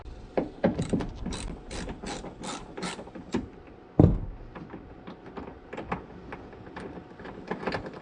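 Ratchet wrench clicking in a quick run of sharp strokes, about three a second, as a fastener at the top corner of a car's rear bumper is backed out. A single loud knock comes about four seconds in, and a few lighter clicks follow near the end.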